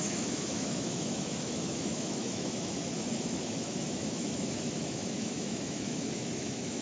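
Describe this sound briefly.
Floodwater from an overflowing lake rushing steadily.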